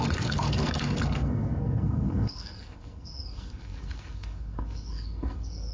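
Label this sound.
mixing utensil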